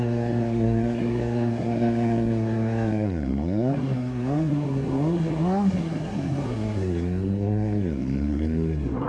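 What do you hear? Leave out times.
Sport motorcycle engine revving up and down in quick throttle blips during stunt riding.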